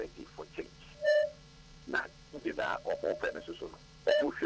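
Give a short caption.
Steady electrical mains hum on a telephone line, under a voice talking in short bursts.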